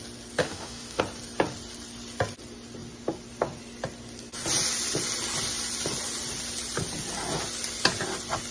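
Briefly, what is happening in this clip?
Cauliflower fried rice and scrambling eggs sizzling in a skillet while they are stirred, with a wooden spoon scraping and tapping against the pan.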